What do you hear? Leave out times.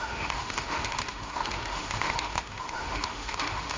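Water jets spraying and pattering on the camera from inside a running dishwasher during the wash, with a steady whine under the splashing.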